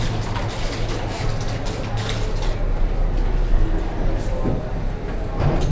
Oxford Brookes University, Gypsy Lane, Oxford - Brookes Library Study Space
Short 10-minute meditation in the study area of Brookes library. (Spaced pair of Sennheiser 8020s with SD MixPre6)